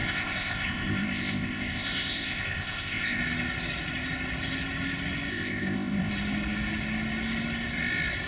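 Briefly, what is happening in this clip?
Steady whine of a camera drone's propeller motors, many even tones held level.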